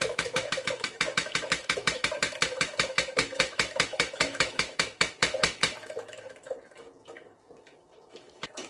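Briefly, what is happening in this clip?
Blended mango juice strained through a fine mesh sieve into a metal jug.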